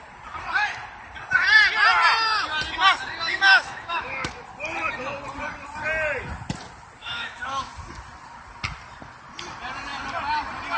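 Soccer players shouting and calling out to each other during play, most of it in a burst from about one to three and a half seconds in and again near the end, with sharp thuds of the ball being kicked.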